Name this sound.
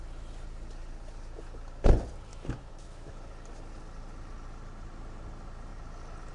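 car door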